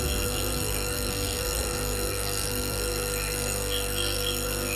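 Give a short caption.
Steady electrical hum and whine from the outdoor camera's microphone.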